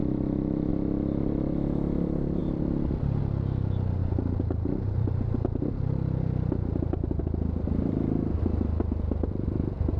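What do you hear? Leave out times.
KTM RC390 single-cylinder engine running through an Akrapovic full-system exhaust while riding, the revs climbing repeatedly through the gears.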